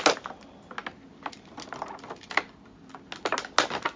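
Irregular clicks and crackles of a clear plastic toy package being handled and cut open, with a sharp click just after the start and a quick run of clicks near the end.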